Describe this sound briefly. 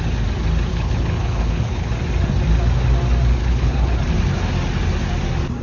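Motor vehicle engine idling, a steady low rumble, with faint voices in the street.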